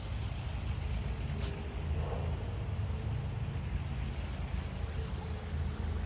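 A steady, high-pitched chorus of insects such as crickets, over a low steady rumble.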